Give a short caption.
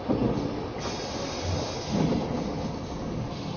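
An S-Bahn train heard from inside the carriage, running on the rails with knocks and rattles from the wheels over the track.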